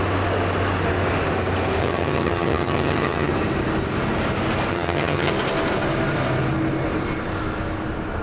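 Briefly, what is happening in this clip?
Large diesel farm tractors driving past one after another along a tarmac road, their engines a steady low drone.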